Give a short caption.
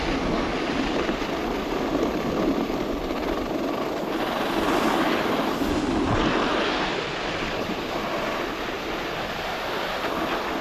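Snowboard sliding down a groomed run: a steady rushing scrape of the board on the snow.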